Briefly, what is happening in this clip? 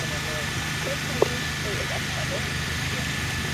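Horse-show ambience.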